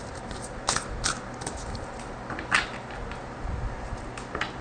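A deck of tarot cards being shuffled by hand: a handful of short, faint swishes of cards sliding against each other, spaced irregularly.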